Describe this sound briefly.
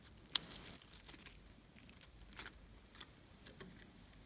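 Foam-bead clay crackling and crunching as pieces are peeled out of plastic molds and pressed onto slime, in scattered bursts with quieter handling in between.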